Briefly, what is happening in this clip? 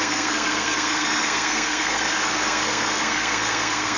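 Allis-Chalmers 180 tractor engine idling steadily.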